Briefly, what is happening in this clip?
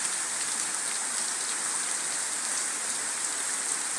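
Heavy tropical downpour.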